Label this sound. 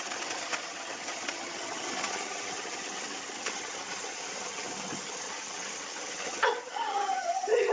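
sparkler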